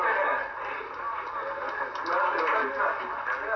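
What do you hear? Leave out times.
Indistinct, muffled voices with no clear words, heard through a narrow-band old film soundtrack.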